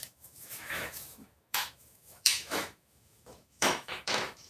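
Ratchet and 14 mm socket on an oil-pan drain plug: a handful of separate short clicks and knocks spread over a few seconds as the plug is worked loose.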